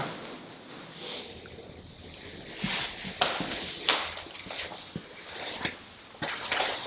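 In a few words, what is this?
footsteps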